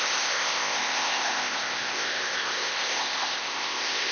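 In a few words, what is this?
traffic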